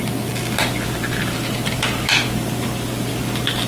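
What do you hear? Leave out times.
Plastic toy packaging being handled: a few light clicks and taps.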